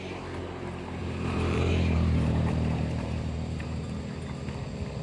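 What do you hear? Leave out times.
Motor vehicles passing on the road.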